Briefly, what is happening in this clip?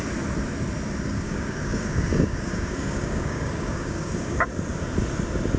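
Gusty wind buffeting the microphone over the steady rumble of distant jet airliner engines, with a few sharp clicks along the way.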